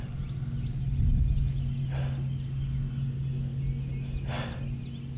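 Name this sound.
breathing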